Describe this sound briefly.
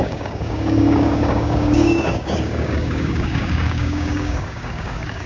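Royal Enfield Himalayan's single-cylinder engine running under way.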